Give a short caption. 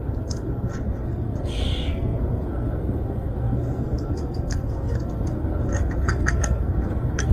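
Birds chirping in short, irregular calls over a steady low outdoor rumble.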